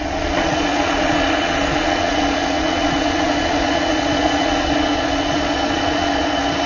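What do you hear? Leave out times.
Electric hand mixer running steadily at a constant speed, beating cake batter.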